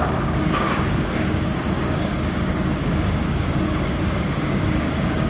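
City-street ambience: a steady low rumble of distant traffic and open-air background noise, with a couple of faint brief higher sounds about half a second in.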